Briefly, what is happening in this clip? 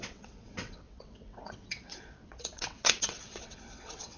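Close-up eating sounds: irregular sharp clicks and crunches from hard chewing.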